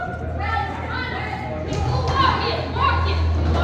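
Several people's voices talking and calling out in the background of a large indoor hall, over a steady low hum.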